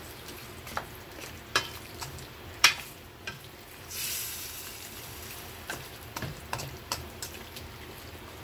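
Spoon stirring chicken curry with potato and carrot chunks in a stainless steel wok, the food sizzling lightly. Scattered knocks and scrapes of the spoon against the pan, the loudest about three seconds in, over a steady low hum.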